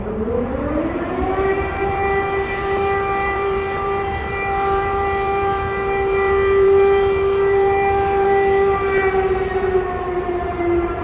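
Air raid siren sounding an alert: its wail rises in pitch over about a second and a half, holds a steady tone for several seconds, then starts to slowly fall near the end.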